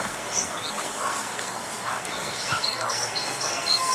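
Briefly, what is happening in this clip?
Small birds chirping over and over in short high notes, over the scattered rustle and crunch of Irish cob mares pulling at and eating hay.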